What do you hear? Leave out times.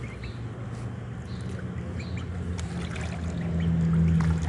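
White duckling splashing and bathing in a shallow muddy puddle.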